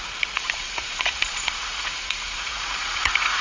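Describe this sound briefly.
Rain falling: a steady hiss with scattered sharp ticks.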